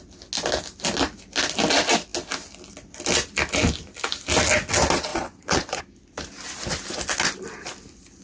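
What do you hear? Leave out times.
Cardboard shipping box being opened by hand: packing tape and cardboard tearing, flaps pulled back, and plastic wrapping crinkling, in irregular bursts of ripping and rustling.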